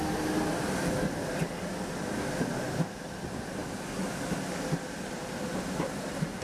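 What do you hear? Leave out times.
Red-and-white Prague electric tram passing close by: a steady running hum and rumble, with a few sharp clacks from its wheels on the rails.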